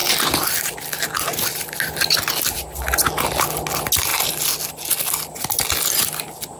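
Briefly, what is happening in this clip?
Lid of a plastic slime jar twisted open.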